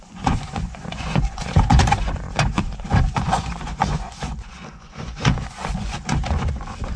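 Rubber shift boot and plastic console trim being handled and pressed into place around a shifter: scattered rustles, clicks and light knocks at an uneven pace.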